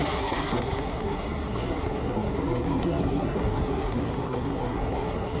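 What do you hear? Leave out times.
Sea waves washing against a rocky shore.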